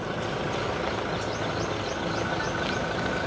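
Steady background hum like a motor running, with a faint steady whistle over it and a quick series of faint high chirps in the middle.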